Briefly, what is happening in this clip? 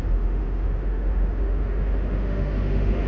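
Car driving on a road, heard from inside the cabin: a steady low engine and road rumble.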